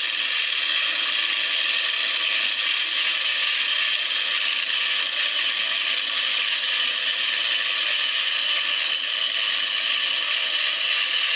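Carbide-tipped Hercules turning tool cutting resin on a maple burl bowl spinning on a wood lathe, heard in real time. A steady, even scraping hiss over the lathe's running motor, with no change throughout.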